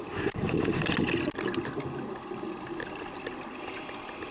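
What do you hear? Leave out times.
Scuba diver breathing through a regulator underwater.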